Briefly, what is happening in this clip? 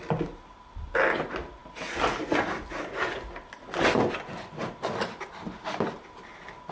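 Cardboard tray scraping and knocking against a wooden easel's ledge as it is pushed and fitted into place. A run of rubs and light knocks.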